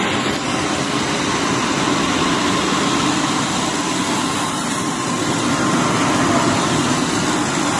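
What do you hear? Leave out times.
Steady, even machine noise from a running SLT70H food extruder line making puffed corn-ring snacks, its motors running continuously.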